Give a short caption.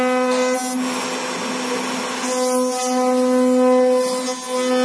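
CNC router spindle carving a relief pattern into a wooden panel: a steady high whine from the spinning spindle over the rasp of the bit cutting the wood.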